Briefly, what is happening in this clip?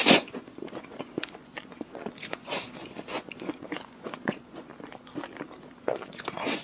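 Close-up eating of an Oreo cream cake: wet chewing and smacking, with irregular crunches of Oreo cookie and sharp mouth clicks throughout. A faint steady hum sits underneath.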